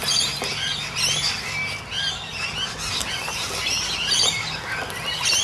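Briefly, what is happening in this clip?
Birds chirping: many short, quick calls that rise and fall in pitch, repeating throughout, over a faint steady low hum.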